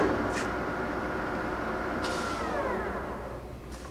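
Ganesh GT-3480 engine lathe's spindle drive running at a steady higher speed with a whine of several tones. About two and a half seconds in, after a brief hiss, the whine falls in pitch and fades as the spindle slows down.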